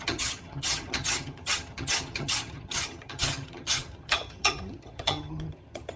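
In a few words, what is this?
ratchet wrench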